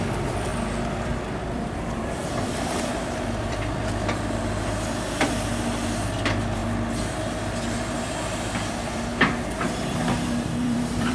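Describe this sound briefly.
Sumitomo 265 tracked excavator's diesel engine running steadily under work, with a few short sharp clanks scattered through.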